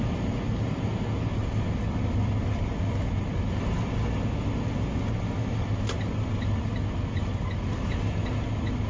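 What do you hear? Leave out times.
Semi-truck's diesel engine and road noise heard from inside the cab while driving.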